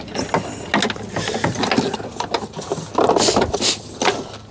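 Hands working in a car's rear storage well: irregular clicks and knocks, and a louder scraping rustle about three seconds in as electrical wire is pulled and moved around trim panels.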